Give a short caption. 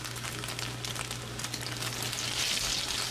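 Dried-shrimp and egg patties sizzling and crackling in hot oil in a skillet while they are turned over with a wooden spatula.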